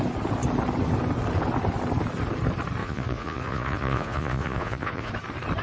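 Patrol speedboat running fast over open water: engine and water noise mixed with heavy wind buffeting on the microphone.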